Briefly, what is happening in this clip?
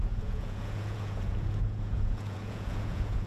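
Evinrude outboard motor running with a steady low hum as the boat pushes through rough water. Waves splash and churn in the wake, and wind buffets the microphone.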